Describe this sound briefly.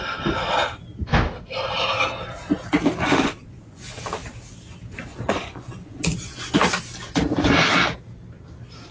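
Toys being handled and packed into a cardboard box: rustling, scraping and light knocks in several short bursts.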